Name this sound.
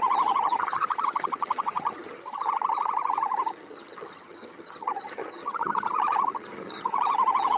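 animal calls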